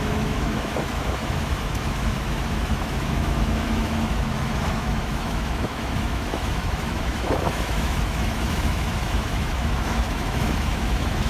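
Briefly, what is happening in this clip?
1997 Mustang Cobra's 4.6-litre DOHC V8 heard from the cabin, revving up and dropping back several times as it is shifted up through the gears with a Hurst shifter.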